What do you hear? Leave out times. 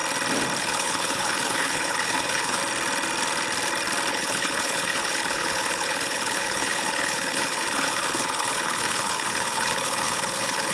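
Model hot-air Stirling engine heated by a spirit burner: a few clicks as the flywheel is set turning by hand.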